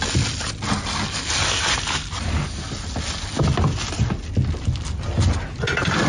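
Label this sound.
packaging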